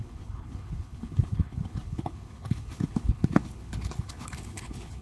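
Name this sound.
horse hooves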